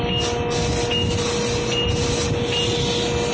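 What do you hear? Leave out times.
Operating-room sounds during surgery: the steady activation tone of an electrosurgical (cautery) unit, switching off and on a few times as the cautery pencil is used, with a hiss that comes and goes.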